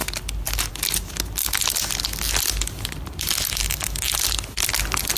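Clear plastic packaging crinkling as hands turn over and press a bagged squishy toy, in a run of irregular crackles.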